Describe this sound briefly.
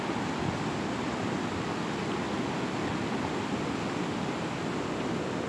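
Muddy floodwater of a swollen creek rushing across a paved road and tumbling off its edge in rapids: a loud, steady rushing of water. The creek is in flood and overtopping the road.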